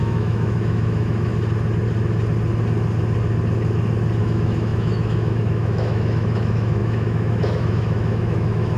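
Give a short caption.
Steady low drone of a running engine, even throughout with no rise or fall.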